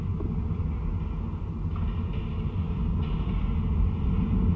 abandoned building (20 years ago it was cult coffee) in the middle of the town. contact mics on the fence surrounding the building